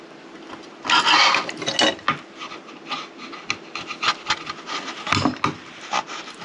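A chisel scraping across a 3D-printed PETG part, shaving the plastic flush where it stands proud around freshly pressed brass heat-set inserts. It comes as a run of short scraping strokes starting about half a second in, with a sharp click about halfway through.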